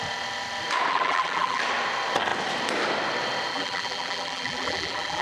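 A cricket bat striking a ball: a couple of sharp knocks near the middle. Underneath is a steady machine-like hum and hiss that gets louder about half a second in.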